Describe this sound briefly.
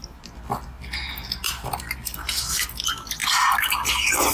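A person biting and chewing frozen coloured water, a slushy ice, off a spoon: irregular crunches and wet chewing in short separate bursts.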